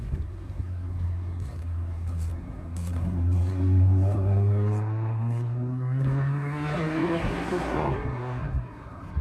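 Car engine running steadily, then revving up with a rising pitch for several seconds. Near the end the pitch drops sharply and the sound fades.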